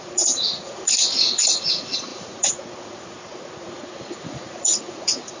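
Scattered sharp clicks of a computer mouse and keyboard being worked, most of them in the first three seconds and a couple more near the end, over a faint steady hum.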